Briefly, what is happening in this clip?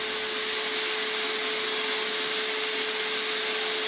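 Electric paint sprayer running steadily: the hose-fed air unit drones with a constant hum, and air and paint hiss from the gun as the tractor is sprayed.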